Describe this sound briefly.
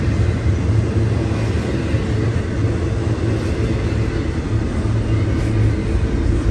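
Canadian National double-stack intermodal freight train's loaded well cars rolling past, a steady low rumble of steel wheels on rail.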